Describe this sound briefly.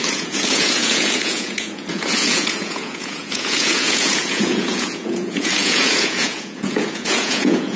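Scissors snipping through a plastic shipping bag with scattered small clicks.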